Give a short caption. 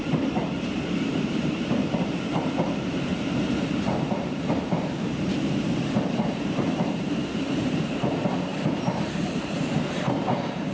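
Electric train running on the rails: a steady rumble with the wheels ticking over the rail joints.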